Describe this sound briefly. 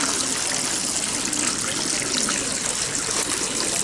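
Water running steadily into the drinking troughs of racing pigeon transport crates as the birds are watered.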